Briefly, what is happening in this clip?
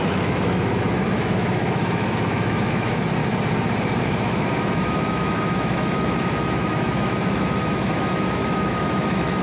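John Deere 6403 tractor's diesel engine running steadily, heard from the operator's seat.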